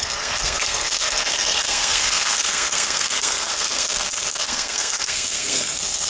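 Beaten egg poured onto a hot, oiled flat iron griddle, sizzling and spattering in the oil, with scattered sharp pops and crackles. The sizzle builds about half a second in and eases slightly near the end.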